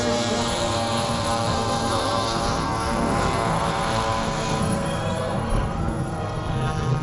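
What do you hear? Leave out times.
Piston engine and propeller of a large radio-controlled model warplane running steadily in flight. Its pitch wavers slowly as the plane manoeuvres.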